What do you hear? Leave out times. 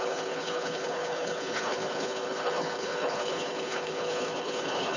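CNC pen-drawing machine running, its motors making a steady hum of several tones.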